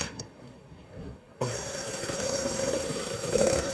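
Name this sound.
hand mixer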